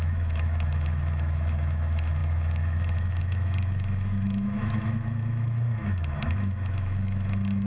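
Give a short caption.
Kawasaki Ninja 650R's parallel-twin engine running steadily under way.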